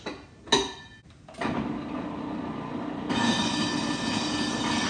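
A few plastic clicks as the lid of a Breville food processor is locked on, then its motor starts about one and a half seconds in and runs with a steady hum. From about three seconds in the sound turns fuller and brighter as carrots go down the chute onto the spinning shredding disc.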